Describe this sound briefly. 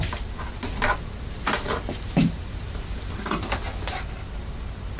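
Scattered light clicks and knocks of handling noise.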